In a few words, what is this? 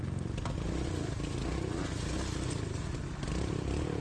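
motorcycle engine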